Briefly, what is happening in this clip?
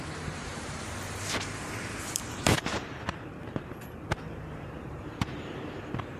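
Steady city street traffic, car engines running and passing.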